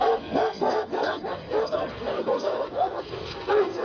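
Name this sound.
dog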